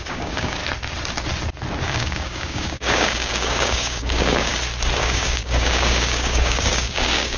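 Hands squeezing and crumbling loose gym chalk powder and small chunks: a continuous dry crunching and crackling that grows louder about two and a half seconds in.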